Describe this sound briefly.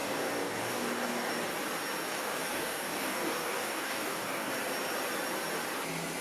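A series of upright vacuum cleaners, including a Dyson Ball Animal 2 and a Shark Apex, each running at full power on carpet. Each gives a steady loud rush of air and motor, and the first has a thin high whine over it. The sound switches abruptly from one machine to the next a few times, and the last one is noticeably quieter.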